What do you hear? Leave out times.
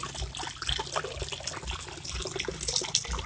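Light splashing and trickling of shallow water at a bank, with many small, irregular crackles.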